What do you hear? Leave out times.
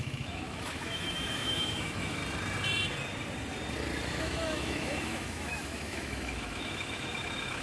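Street traffic noise with vehicle horns honking.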